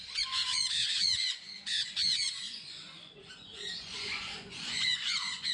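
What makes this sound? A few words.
conure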